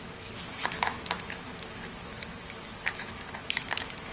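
Plastic crackling and clicking as a clear plastic candy tub is handled and the sealed lid picked at with the fingers. The crackles come in irregular clusters, about a second in and again near the end.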